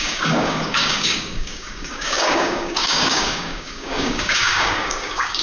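Footsteps wading through deep mud and water: several uneven sloshing, squelching steps.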